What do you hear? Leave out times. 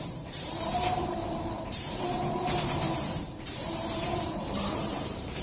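Automatic spray gun of a CNC spraying machine spraying in passes.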